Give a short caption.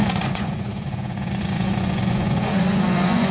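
Two Volkswagen Beetle drag cars revving their engines at the starting line, the pitch rising and falling.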